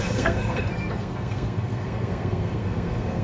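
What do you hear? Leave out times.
MTR first-generation M-Train electric multiple unit heard from on board: a steady low rumble of the car and running gear.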